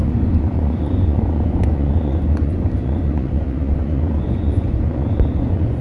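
Cat purring steadily during nursing, a close, low rumble, with a couple of faint clicks.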